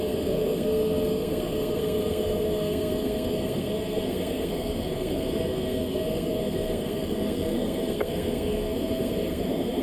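Steady rush of airflow around a glider's cockpit canopy in flight, with a faint steady tone running through it. A single short click comes about eight seconds in.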